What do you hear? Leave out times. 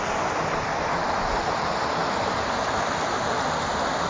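Low cascade of a small mountain waterfall pouring over a rock ledge into a shallow pool: a steady rush of falling water.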